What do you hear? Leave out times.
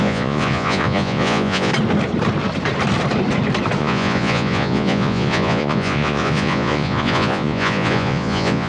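Train cars rolling along the track: a steady rumble with frequent, irregular clicks and clanks from the wheels.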